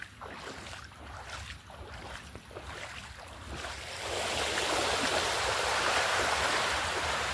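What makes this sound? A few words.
wading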